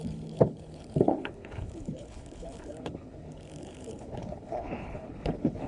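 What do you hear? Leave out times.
Conventional fishing reel being cranked while a fish is fought on the line, with a few sharp knocks and voices of other anglers around.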